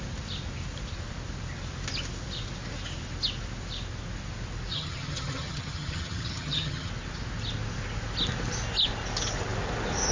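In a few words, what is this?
insect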